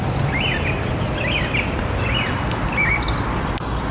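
Songbirds singing in short, repeated chirping phrases, with quick high trills near the start and again about three seconds in. A steady low background hum runs underneath.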